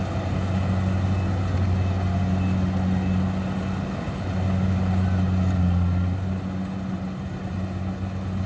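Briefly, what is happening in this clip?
Rice combine harvester's engine running steadily as the machine works across the field, a deep, even hum that swells and eases slightly now and then.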